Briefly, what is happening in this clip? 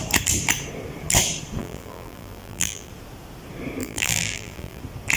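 Vintage 1960s Cordial gas lighter being worked by hand.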